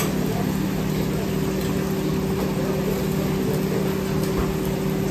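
Steady low hum of a running motor in a commercial kitchen, a constant drone that does not change.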